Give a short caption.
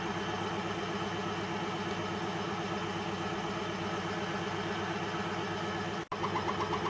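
Piston air compressor running steadily with a fast, even pulsing beat.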